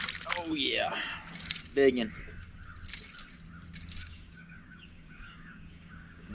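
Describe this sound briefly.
Outdoor ambience on a bass boat during a buzzbait retrieve.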